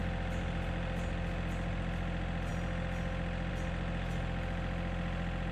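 An engine running steadily at idle, a constant low hum with no change in speed.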